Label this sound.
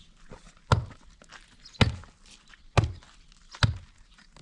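thuds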